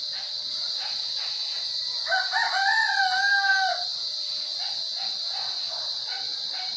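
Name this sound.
rooster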